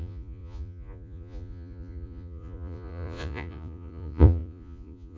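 A hinged wooden countertop lid is lowered over a stainless-steel galley sink. A few light clicks and a brief scrape come first, then it shuts with one sharp wooden knock about three-quarters of the way in, followed by a small click.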